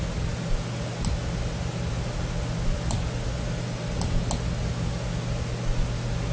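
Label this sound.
computer mouse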